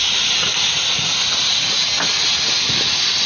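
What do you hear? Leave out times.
Garlic sizzling in hot pork lard in an aluminium pot, with a steady frying hiss.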